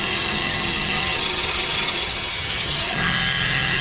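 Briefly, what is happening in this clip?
Tormach PCNC 1100 CNC mill cutting aluminum with a SuperFly fly cutter, facing the top of a large strap-clamped disc.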